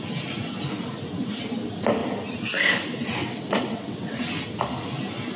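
Stylus tip on an iPad's glass screen: four light clicks of the tip touching down, with faint rubbing as strokes are drawn. A short hiss comes about two and a half seconds in.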